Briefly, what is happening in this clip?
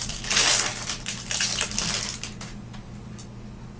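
Upper Deck Aliens trading cards being flipped and slid off one another in the hand: faint ticks and snaps of card edges.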